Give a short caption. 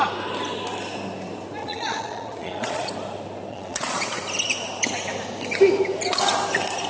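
Badminton rally in a large, echoing hall: repeated sharp racket strikes on the shuttlecock and footwork on the court, at an irregular pace.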